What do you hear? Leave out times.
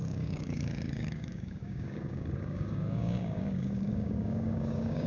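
Several racing lawnmower engines running at high revs as the mowers lap.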